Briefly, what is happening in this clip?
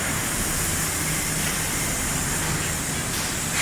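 Steady din of a welding fabrication shop floor: a low machinery hum under broad hiss.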